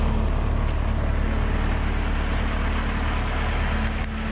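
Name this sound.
engine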